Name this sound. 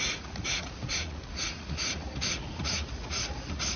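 marker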